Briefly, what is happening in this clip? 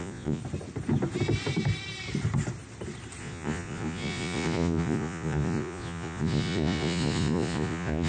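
Mini goat kids bleating again and again in short, high-pitched calls, with their hooves knocking and thudding on a wooden cable spool and plastic play equipment.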